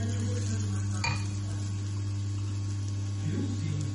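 Drops of tempura batter sizzling faintly in shallow hot vegetable oil in a frying pan. These are test drops, and the oil is almost hot enough. A single sharp click comes about a second in, over a steady low hum.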